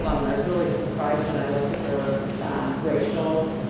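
Indistinct conversation between people talking away from the microphone, over a steady low hum.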